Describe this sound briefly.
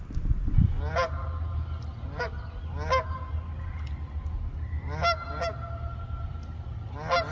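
Geese honking.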